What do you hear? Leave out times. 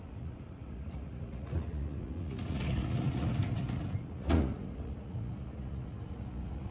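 Rear-loader garbage truck's diesel engine running while its hydraulic packer blade cycles through the hopper, compacting trash bags.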